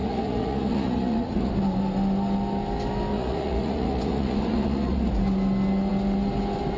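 Vauxhall Astra Mk2 1400cc four-cylinder rally car engine heard loud from inside the cabin, pulling hard down a straight with its pitch climbing steadily. It drops sharply twice, about one and five seconds in, as it changes gear up.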